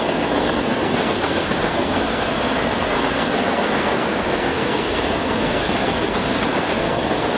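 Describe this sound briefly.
Covered hopper cars of a long freight train rolling past close by: a loud, steady rumble of steel wheels on rail with a running clickety-clack over the rail joints.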